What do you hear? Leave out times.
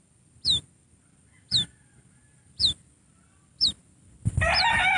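White-breasted waterhen (ruak-ruak) calling.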